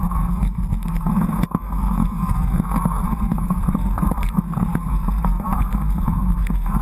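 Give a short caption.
Steady rumble of riding noise picked up by a bike-mounted action camera: a knobby mountain-bike tyre rolling on asphalt and pavement, with wind on the microphone.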